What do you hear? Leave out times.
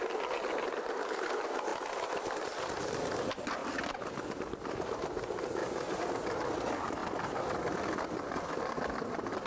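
Skateboard wheels rolling over a concrete sidewalk in a steady, continuous rumble, with a few sharp clacks of the board.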